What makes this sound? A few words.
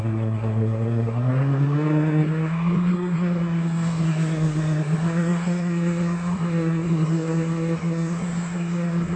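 jet ski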